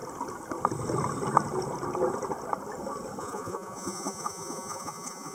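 Underwater sound of scuba divers' exhaled bubbles gurgling from their regulators, with a few sharp clicks.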